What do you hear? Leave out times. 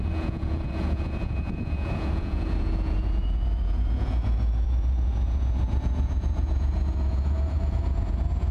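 V/Line N-class diesel-electric locomotive pulling away from a standstill with a passenger train.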